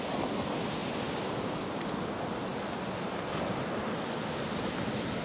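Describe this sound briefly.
Ocean surf breaking and washing in as a steady rushing noise, with some wind on the microphone.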